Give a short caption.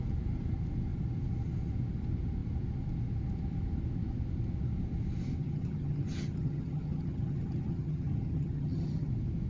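Steady low rumble of a Boeing 777-300ER's cabin during descent.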